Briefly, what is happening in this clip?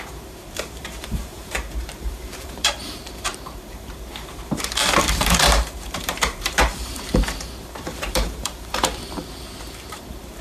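A cat's paws and claws scuffling, tapping and scratching on a fabric-covered cat-tree platform and sisal post as it spins after its tail. The sound comes as scattered light taps.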